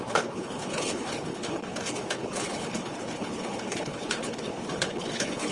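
Metal spoon clinking and scraping against a stainless steel pot while stirring tofu and Napa cabbage, with a sharp clink about half a second in and lighter clicks after it, over a steady whirring background noise.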